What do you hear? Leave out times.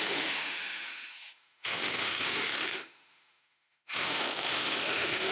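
Handheld electric power tool working into brick and concrete at the base of a wall, run in three loud bursts, short, shorter.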